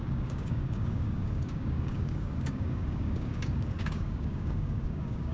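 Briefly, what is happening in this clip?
Steady low rumble inside a parked Airbus A330-900neo airliner cabin as passengers file out, with faint clicks and rustles.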